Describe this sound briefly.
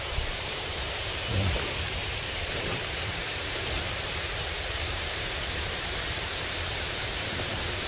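Steady rushing of a nearby river, an even hiss of flowing water.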